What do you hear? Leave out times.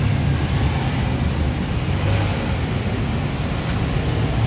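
Steady rumble of street and traffic noise with a few faint clicks.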